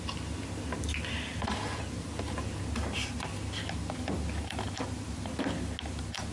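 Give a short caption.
Scattered light clicks and taps at irregular intervals over a low steady hum, heard close to the microphone.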